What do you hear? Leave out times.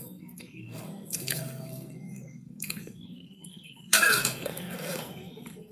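A person quietly chewing a mouthful of stir-fried melinjo leaves.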